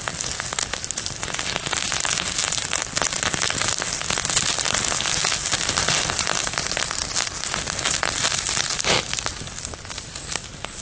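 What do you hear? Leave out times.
Salo (cured pork fat) sizzling and spitting as it heats and renders.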